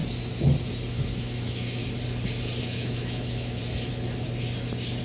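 Steady hiss of falling snow, over a low steady hum, with a single thump about half a second in.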